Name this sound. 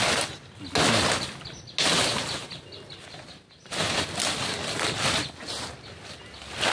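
leaf rustling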